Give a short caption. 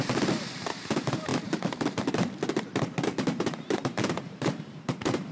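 A dense fireworks barrage: many shells and low bursts going off on top of one another as a continuous mass of bangs and crackling.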